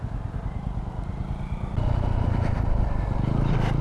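Motorcycle engine running at low speed with a steady low pulsing rumble, louder from about halfway through as the bike picks up.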